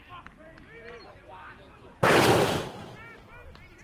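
A sudden loud burst of noise about two seconds in, dying away within about half a second, over distant shouting voices of players on the field.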